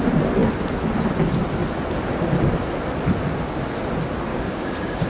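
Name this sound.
thunder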